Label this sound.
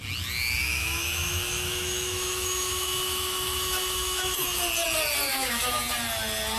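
rotary tool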